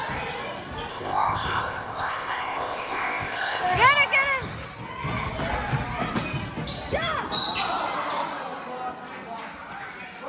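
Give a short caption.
A basketball being dribbled on a gym floor, each bounce echoing in a large hall, with voices calling out over the play.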